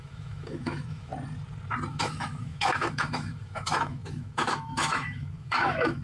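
A spatula stirring okra in a non-stick kadai, clacking and scraping against the pan from about two seconds in, with a steel lid clinking onto the pan near the end. A low steady hum runs underneath.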